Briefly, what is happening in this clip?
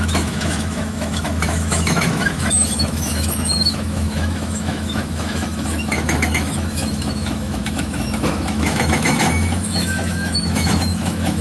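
Heavy diesel crawler machinery working, mainly a Caterpillar D6R bulldozer: a steady engine hum with continual clanking and rattling from its steel tracks and the rock.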